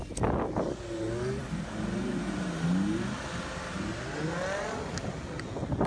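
Car engine revving up and down as the car is drifted on snow, its pitch rising and falling several times over steady road noise, with a couple of sharp knocks near the start and end.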